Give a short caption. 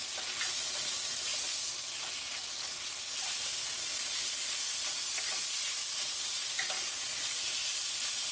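Sliced pork sizzling in a frying pan with a steady hiss, stirred with a wooden spatula that scrapes and taps the pan now and then.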